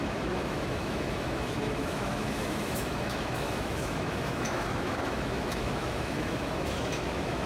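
Heliot Sockspeed sock boarding machine running: a steady mechanical din with a few irregular light clicks in the middle.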